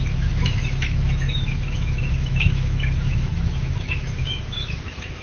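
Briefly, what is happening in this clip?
Light rain dripping onto leaves, scattered faint drips over a steady low rumble.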